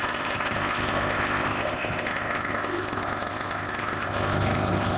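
Diesel tractor engine running steadily, then revved louder about four seconds in as the stuck tractor works to pull out of the mud.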